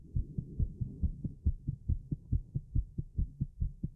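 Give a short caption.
Fast heartbeat heard through a Littmann stethoscope on the chest, an even run of low thumps racing at about 135 to 140 beats a minute.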